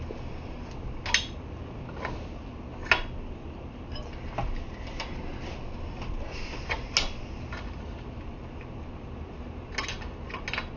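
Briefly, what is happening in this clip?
Light metallic clicks and taps at irregular intervals as an AN wrench is repositioned and turned on the hex of a hose-end fitting, snugging it down in a vise. A low steady hum runs underneath.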